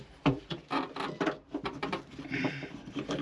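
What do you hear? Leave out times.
Irregular knocks, bumps and scrapes of someone moving about and handling things inside a sailing yacht's emptied stern lazarette locker.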